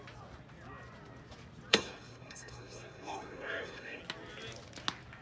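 A single sharp crack of a pitched baseball striking, about one and a half seconds in, with a much smaller click a few seconds later. Faint voices call out in the background between them.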